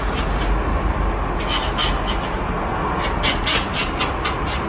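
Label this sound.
chopstick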